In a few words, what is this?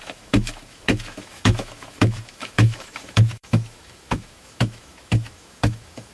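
digging tool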